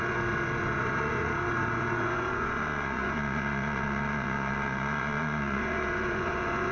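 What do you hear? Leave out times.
Motorcycle engine running at a steady cruise, mixed with wind and road noise.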